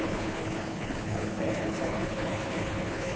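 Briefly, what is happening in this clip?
Steady hum and hiss of running bakery machinery, with a few held droning tones and no change in level.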